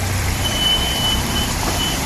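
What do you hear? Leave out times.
Steady rush of shallow, muddy floodwater flowing across a gravel riverbed.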